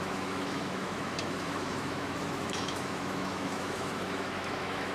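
Eating rice by hand: a few faint clicks and smacks of fingers working rice on a plate and of chewing, over a steady hiss with a low hum.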